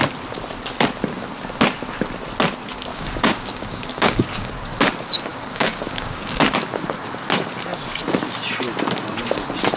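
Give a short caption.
A marching honor guard's boots striking stone paving in step.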